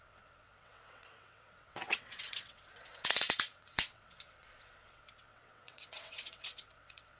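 Sharp clicks and clatters from a blade and an aluminium straight edge as a diamond painting canvas is trimmed. A few come around one and a half seconds in, the loudest cluster about three seconds in, with one sharp click just after, then a quieter scattered group near the end.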